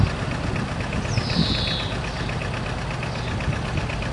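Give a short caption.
Level-crossing bells ringing continuously and fast while the barriers are down and the warning lights flash, over a steady low engine hum.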